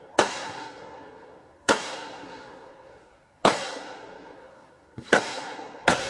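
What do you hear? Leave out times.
Brothers Fireworks High Falutin 500-gram firework cake firing shot after shot.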